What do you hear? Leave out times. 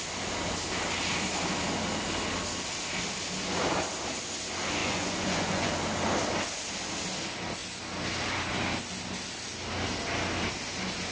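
Timber cross-cutting and planing line running.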